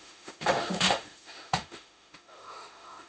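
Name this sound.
basketball hoop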